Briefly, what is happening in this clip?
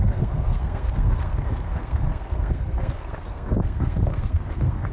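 Running footsteps on a paved lane, picked up by a handheld phone's microphone, with a steady low rumble underneath.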